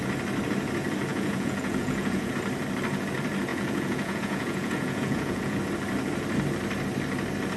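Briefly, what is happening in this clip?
Milling machine spindle running at about 1600 RPM with a 6 mm carbide end mill rough-cutting a slot in a metal block, a steady machining drone that holds even throughout.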